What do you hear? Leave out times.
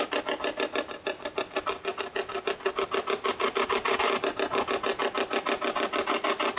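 Handheld spirit box sweeping through radio frequencies.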